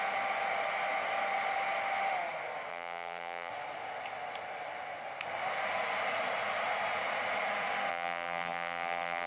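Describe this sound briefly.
Wahl pet hair dryer blowing, switched between its settings: the fan noise steps up and down in loudness several times.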